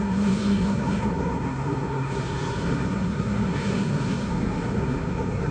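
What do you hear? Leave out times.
Milking machine system running with a steady low hum while the steel teat cups are fitted to a cow's udder, with rubbing and handling noise on top.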